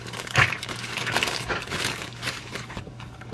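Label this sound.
knife chopping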